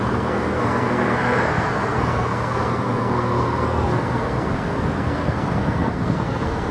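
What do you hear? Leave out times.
ElDorado National EZ Rider II transit bus with a gasoline-electric series hybrid drive pulling away and driving off.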